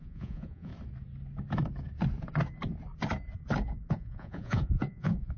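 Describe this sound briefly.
Plastic battery cover in the floor being pressed down and knocked into place by hand.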